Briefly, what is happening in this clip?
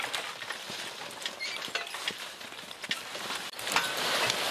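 Team of draft horses pulling a wheeled logging cart through snow.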